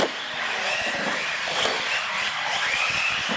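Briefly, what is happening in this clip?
Small electric RC trucks racing on a smooth concrete floor: their motors whine, rising and falling in pitch with the throttle, over tyre scrub and background chatter.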